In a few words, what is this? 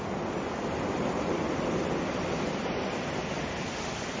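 ocean waves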